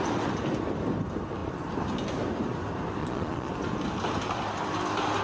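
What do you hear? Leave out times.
Heavy demolition machinery running at a demolition site.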